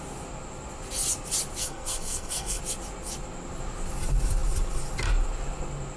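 Paintbrush rubbing over watercolour paper in a run of short scratchy strokes, about four a second, then a dull bump with a sharp click about five seconds in.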